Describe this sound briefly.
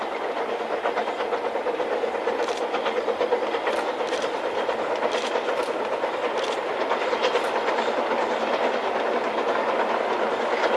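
Narrow-gauge steam locomotive hauling a train, its exhaust chuffing in a rapid, even rhythm.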